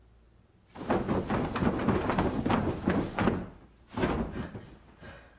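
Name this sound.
bedding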